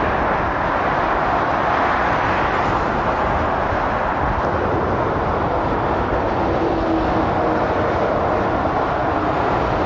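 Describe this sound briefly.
Steady noise of busy motorway traffic, lorries and cars passing at speed, with faint whines coming and going.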